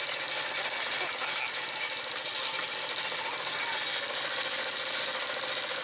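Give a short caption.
Belt-driven circular saw bench running steadily with its blade spinning.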